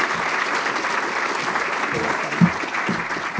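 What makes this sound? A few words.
applause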